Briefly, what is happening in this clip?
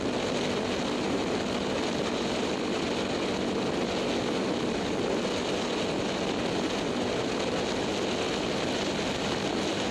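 Kawasaki dirt bike engine running at a steady trail speed, heard from the rider's seat.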